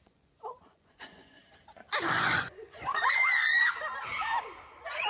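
A short loud rush of noise about one and a half seconds in, then a woman shrieking twice in high, wavering screams.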